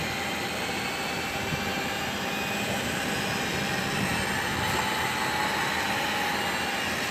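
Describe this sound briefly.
Electric rotary polisher with a wool buffing pad running steadily against a boat hull: a constant motor whine with a faint steady hum.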